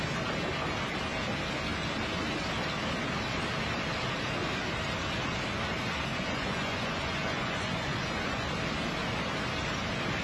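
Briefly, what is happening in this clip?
Steady loud rushing noise with a faint steady hum, from a conveyor carrying river pebbles out from under the stone pile.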